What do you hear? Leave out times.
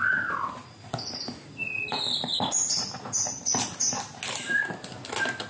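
Fingernails picking and scratching at the seal sticker on a cardboard box, with sharp clicks of handling, while short chirping bird calls come and go in the background.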